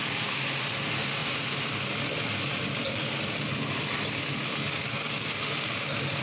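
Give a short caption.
Native spinach sizzling in a hot wok as it is stir-fried: a steady frying hiss.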